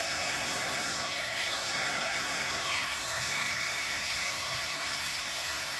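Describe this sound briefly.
Handheld hair dryer running steadily as it blows wet acrylic paint outward across a canvas, with a faint whine that comes and goes.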